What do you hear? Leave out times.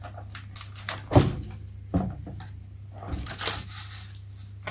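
Handling sounds from a hand-held covering iron being worked over plastic iron-on film on a wing: the film rustles and crinkles, with scattered taps and knocks.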